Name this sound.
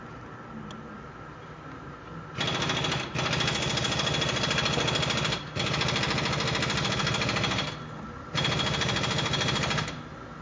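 machine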